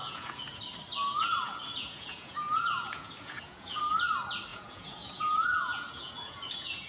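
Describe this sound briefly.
Natural ambience: a steady, rapidly pulsing high insect drone.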